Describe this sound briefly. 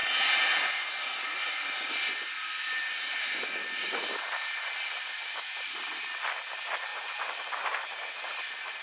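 McDonnell Douglas MD-82 jet taxiing, its rear-mounted Pratt & Whitney JT8D turbofan engines running at low power with a steady whine of several high tones over a rushing noise.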